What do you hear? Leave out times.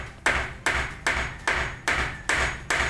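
Claw hammer striking the top of a turned wooden baluster where it meets the handrail, fixing the baluster in place. It starts with two light taps.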